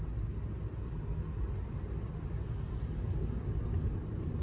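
Steady low rumble of a car driving along the road: tyre and engine noise.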